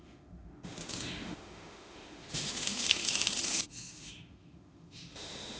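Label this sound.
dry spices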